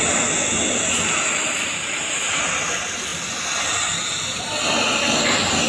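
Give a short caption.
TIG welding arc on a steel pipe joint, a steady hiss.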